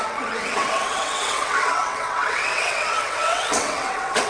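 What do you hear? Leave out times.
Radio-controlled model cars' motors whining, several at once, the pitch rising and falling as they speed up and slow down.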